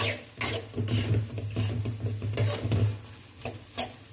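Metal spatula scraping and knocking against a steel kadai while stirring a thick, simmering chicken and vegetable gravy, in irregular strokes about every half second to second. A steady low hum sits underneath.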